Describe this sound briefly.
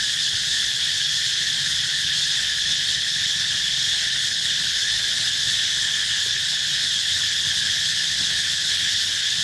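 Steady, unbroken high-pitched chorus of insects.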